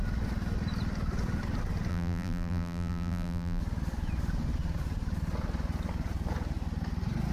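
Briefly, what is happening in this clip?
Steady low rumble of a vehicle on the move.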